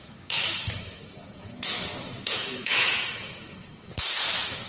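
Sharp slaps from a silat practitioner's hand strikes during a form, five in all, each echoing in a hard-floored hall; the loudest comes near the end with a thud under it.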